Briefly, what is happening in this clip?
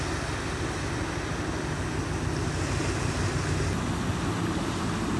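Wind rumbling on the microphone over a steady low engine hum.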